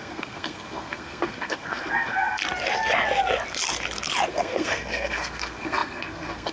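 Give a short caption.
Close-up eating sounds of crisp fried sepat fish (gourami) being bitten and chewed.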